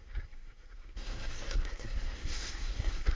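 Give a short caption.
Mountain bike rolling fast down a dirt and stone singletrail.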